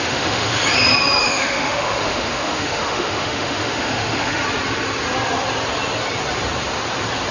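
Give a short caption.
Steady rush of splashing and spouting water in an indoor waterpark pool, from fountains and slides.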